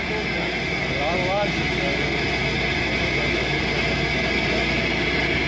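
Steady background noise of a small bar room, a hiss and hum with indistinct voices and one short voice fragment about a second in.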